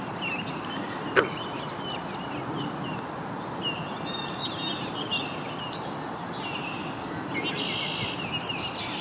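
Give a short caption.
Birds calling and singing around a woodland pond: scattered short, high chirps and phrases over a faint steady background hiss.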